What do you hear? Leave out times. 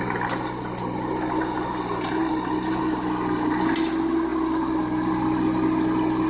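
John Deere 17D compact excavator's diesel engine running steadily, its note swelling and easing as the hydraulics work the arm. Several sharp knocks from the bucket and thumb setting logs in place.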